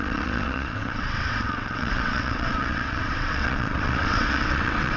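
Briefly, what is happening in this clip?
Yamaha XT600 single-cylinder motorcycle engine pulling away and accelerating.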